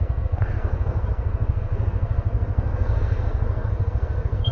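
Motorcycle engine running under a heavy, choppy rumble of wind on the microphone.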